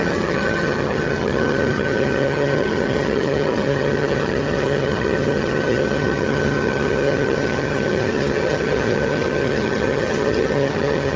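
Gemmy YF60 blower fan of an inflatable Christmas tree running steadily at full speed with a high, even whine, filling the tree with air.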